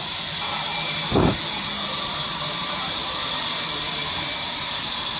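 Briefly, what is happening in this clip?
Large sawmill band saw running with a steady hiss.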